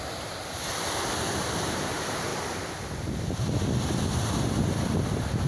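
Small sea waves breaking and washing up a pebble beach, with wind buffeting the microphone more strongly in the second half.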